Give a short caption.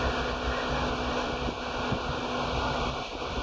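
Seibu 2000 series electric train running at steady speed, heard from inside the car: a loud rumble of wheels on rail with a steady low hum.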